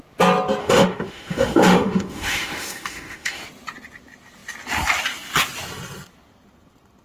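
Split firewood being handled in the firebox of a small steel tent wood stove: logs knock and clatter against each other and against the steel, a series of separate wooden knocks with one sharp knock near the end.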